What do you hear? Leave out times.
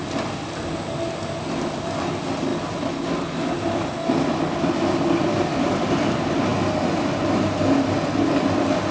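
Steady running noise of the machinery at a mobile apple press, with a few sharp knocks and scrapes as a shovel clears pressed apple pulp off the press into a small loader's steel bucket.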